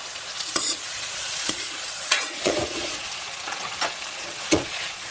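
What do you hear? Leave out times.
Potatoes frying in a sauce of soy sauce and ketchup in a dark metal wok: a steady sizzle, with a slotted steel spoon scraping and clacking against the pan in irregular knocks as the potatoes are stirred and tossed.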